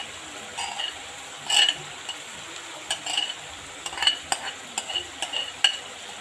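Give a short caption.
Chicken frying in a karahi with a steady sizzle, over which a spoon scrapes and taps irregularly against a bowl as spiced yogurt is scraped out into the pan.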